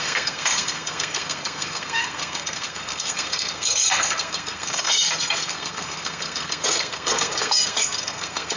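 A tractor engine idling steadily under a series of metallic clinks and wooden knocks as steel choker chains are worked loose from a bundle of hardwood logs at a Farmi skidding winch.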